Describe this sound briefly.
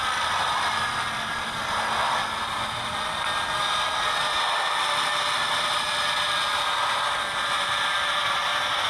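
Steady, faint whine of the JJRC H26 quadcopter's motors and propellers in flight at a distance, with wind buffeting the microphone in slow swells.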